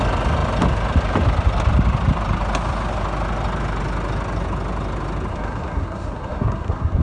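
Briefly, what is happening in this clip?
Scania R450's 13-litre inline-six Euro 6 diesel idling with a steady rumble and light clatter.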